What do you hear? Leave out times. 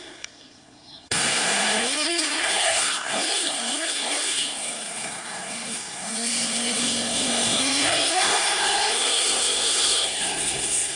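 Small nitro engine of an HPI Trophy 4.6 RC truggy revving up and down as the truck is driven around, its high buzzing pitch rising and falling again and again.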